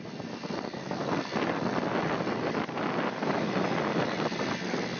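Outboard motor running at speed, with water rushing and splashing along the hull and wind buffeting the microphone.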